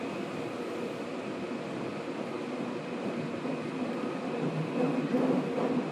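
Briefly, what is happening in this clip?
Tokyu 8590 series field-chopper commuter train, heard from inside a motor car, running through a subway tunnel.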